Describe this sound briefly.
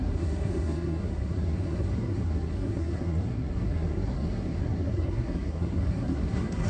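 Steady low rumble and hum inside the cabin of a Boeing 757-300 waiting at the gate, with a few faint clicks. No engine spool-up is heard.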